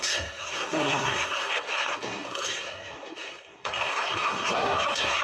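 Metal ladle stirring and scraping a thick yogurt masala around a metal cooking pot, an irregular wet scraping that breaks off briefly a little before four seconds in.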